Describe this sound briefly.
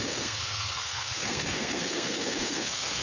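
Electric angle grinder switched on and spinning up with a rising whine.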